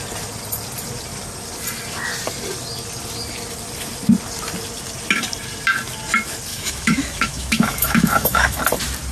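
A small child knocking and scraping a spatula on a black metal pan. One sharp knock comes about four seconds in, then a quick string of light taps and clicks.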